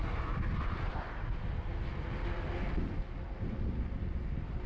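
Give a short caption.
A vehicle travelling along a road: steady engine and road rumble, with wind buffeting the microphone.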